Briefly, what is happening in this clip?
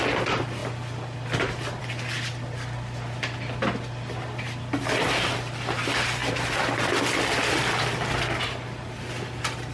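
A paper feed sack of grain being pulled open and handled.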